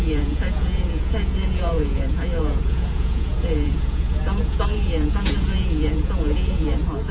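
Steady, loud low rumble of a coach bus heard from inside its cabin, with people's voices talking over it.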